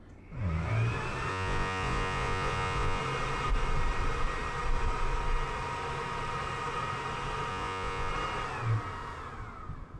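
xTool RA2 rotary's stepper motor turning a chuck-held tumbler through a framing pass: a steady whine of several high tones that starts about half a second in, glides up in pitch as it gets going, and winds down near the end. The cup making a full rotation and coming back to its mark is the check that the rotary's steps per rotation are set correctly.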